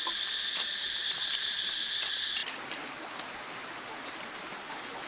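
A high, steady insect chorus with a few sharp clicks, cut off abruptly about two and a half seconds in. An even, steady rushing noise follows.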